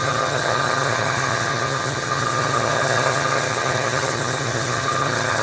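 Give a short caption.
A machine's steady electric hum and whir, even and unchanging throughout.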